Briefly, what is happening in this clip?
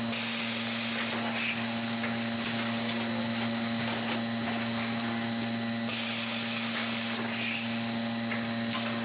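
Hamrick Model 300 case packer with Soft-Set Assembly running, over a steady electrical hum.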